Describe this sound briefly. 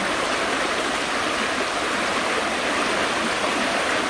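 Fast spring floodwater of a small river rushing steadily over and around fallen tree trunks, a continuous even roar of rapids.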